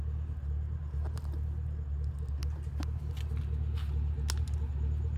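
A steady low rumble with scattered light clicks and taps.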